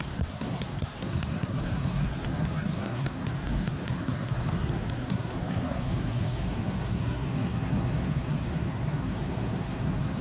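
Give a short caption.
Tattoo removal laser firing rapid pulses into skin, each pulse a sharp snap, over a steady low hum.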